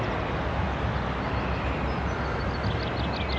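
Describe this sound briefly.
Distant Ffestiniog Railway double Fairlie steam locomotive Merddin Emrys working a train, heard as a steady far-off rumble and hiss without a distinct exhaust beat.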